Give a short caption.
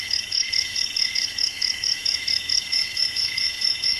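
Night insect chorus, crickets among them.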